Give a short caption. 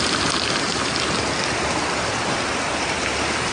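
Silt-laden river in flood, rushing fast past an eroding bank: a steady noise of moving water.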